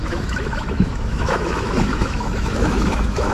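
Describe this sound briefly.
Shallow river water running and rippling over stones, with wind rumbling on the microphone and a few brief splashes as a brown trout is held in the current for release.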